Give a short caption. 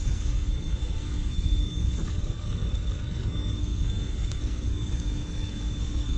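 Steady low outdoor rumble, uneven like wind buffeting the microphone, with a faint steady high-pitched whine over it.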